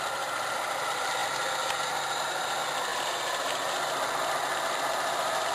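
A motor or engine running steadily and loudly close by.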